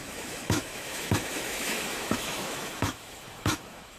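A steady series of sharp blows from a hand tool striking something solid, about three every two seconds, with a short gap and one lighter hit near the middle.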